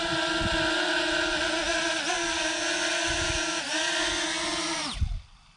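Parrot Anafi quadcopter's propellers whining steadily while it hovers close by, dipping in pitch twice. About five seconds in, the motors wind down and stop: the drone is caught by hand and landed with the throttle stick held down.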